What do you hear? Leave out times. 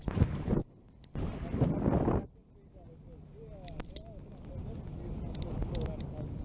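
Wind buffeting the camera microphone on a moving boat.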